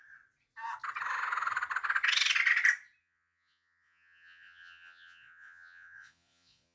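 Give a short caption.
Female white-crested laughingthrush calling.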